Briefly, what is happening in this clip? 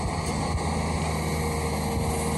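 Volvo EC360BLC long-reach excavator's diesel engine running steadily under working load while the hydraulics move the long arm, with a few sharp knocks.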